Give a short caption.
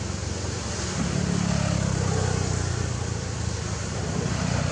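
Motor vehicles passing one after another.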